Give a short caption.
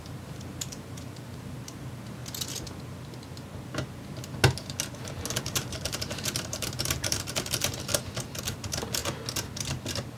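Small Phillips screwdriver driving laptop fan screws back in.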